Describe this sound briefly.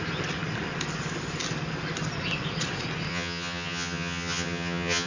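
Outdoor ambience dominated by a steady high-pitched insect drone, over a low steady hum, with a few faint sharp clicks scattered through.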